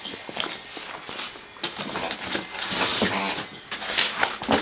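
Puppy in a cone collar playing close to the microphone: scuffling, clicks and knocks, with a short whimper about three seconds in.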